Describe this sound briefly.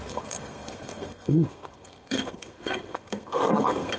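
Close-up eating sounds of japchae, glass noodles stir-fried with vegetables: chewing and biting.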